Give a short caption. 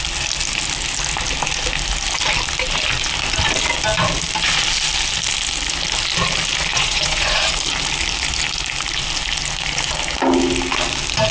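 Venison steaks and onions sizzling in pork fat in cast iron pans on a wood stove, a steady hiss throughout. A metal spatula and fork scrape and knock against the cast iron as the food is turned.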